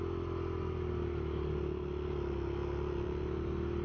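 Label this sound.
dirt bike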